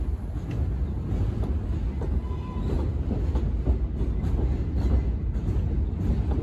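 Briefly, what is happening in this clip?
New York City Subway R143 train passing close by on an elevated steel structure: a steady rumble of wheels on rails, with rail-joint clicking and a few brief, faint wheel squeals.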